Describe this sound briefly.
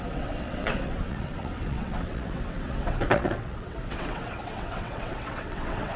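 City street ambience: a steady low traffic rumble.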